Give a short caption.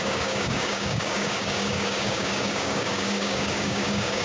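An electric fan running steadily: an even rushing noise with a low steady hum underneath.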